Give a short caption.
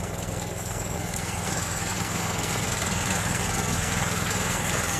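Yanmar AP4 walk-behind rice transplanter's engine running steadily while the machine plants rice seedlings in a flooded paddy.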